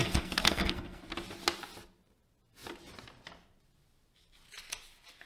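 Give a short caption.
Paper and thin plastic packaging crinkling and tearing as the grip tape sheets and user manual of a gaming-mouse box are unwrapped and handled.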